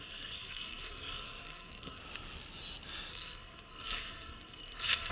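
Fishing reel working as a hooked fish is played on a bent rod: a steady run of fine mechanical clicking and whirring, with a couple of sharper knocks a little after five seconds in.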